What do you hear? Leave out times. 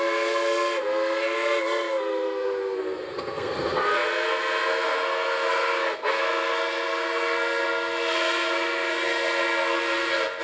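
Steam chime whistle of a geared Shay steam locomotive, several notes sounding together as one chord. It blows a long series of blasts, some long and some short, with brief breaks between them.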